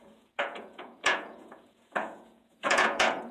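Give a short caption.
Ratchet wrench being worked on a stuck, rusty bolt on an old golf cart's steel frame: irregular metal clanks and ratchet clicks, each ringing briefly.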